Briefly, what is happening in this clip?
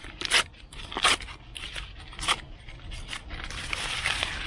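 Paper bags being crumpled and torn and dry twigs snapped by hand while kindling is packed into a small hobo stove: bouts of paper rustling between sharp, scattered snaps.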